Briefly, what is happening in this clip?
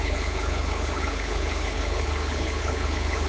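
Mercedes-Benz engine with KE-Jetronic fuel injection idling steadily, warmed up to operating temperature.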